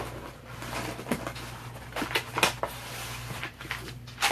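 Light taps and rustles of a cardboard kit box and small plastic bags being handled on a wooden table, a few scattered clicks with a louder rustle near the end, over a steady low hum.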